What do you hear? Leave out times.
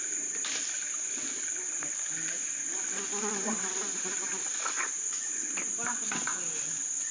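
Steady high-pitched chorus of forest insects, with scattered light snaps and rustles of twigs and leaf litter as a young orangutan digs through them.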